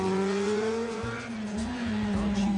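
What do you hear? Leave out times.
Rally cars on a tarmac stage, engines at high revs.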